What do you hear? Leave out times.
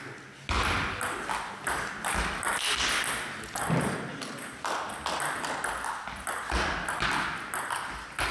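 Table tennis ball in a long rally.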